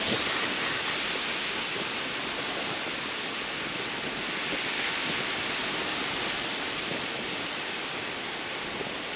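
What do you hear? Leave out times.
Wind buffeting the microphone over surf on a rough sea, a steady rushing noise with a few brief clicks.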